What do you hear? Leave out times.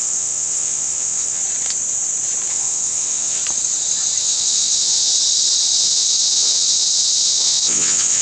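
Steady high-pitched chorus of forest insects.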